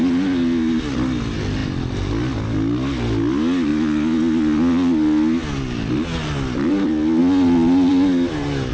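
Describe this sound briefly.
GasGas 450 motocross bike's four-stroke single-cylinder race engine being ridden hard, its pitch climbing and dropping again and again as the throttle is opened and shut.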